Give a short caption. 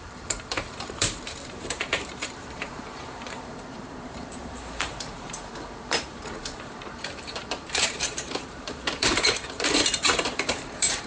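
Irregular sharp clicks and taps of small metal parts being handled while a Sony PMW-EX1 camcorder is dismantled: screws, a screwdriver and a metal bracket knocking against the chassis.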